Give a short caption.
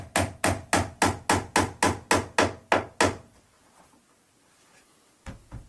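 Claw hammer driving nails into wooden window trim.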